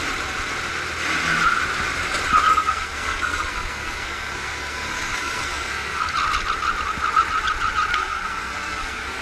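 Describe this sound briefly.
Go-kart engine heard from onboard the kart at racing speed, its note rising and falling with the throttle through the corners, over a low rumble of wind on the microphone.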